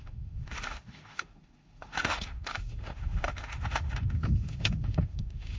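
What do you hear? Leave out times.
Spinning reel and rod being worked while jigging.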